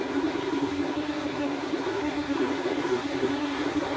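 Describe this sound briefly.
Steady mechanical hum with two low droning tones, unchanging throughout.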